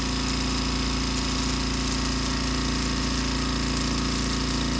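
Air compressor running steadily, pumping air into newly roughed-in water lines to build pressure for a leak test.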